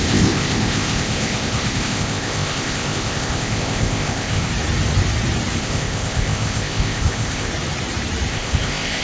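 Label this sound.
rain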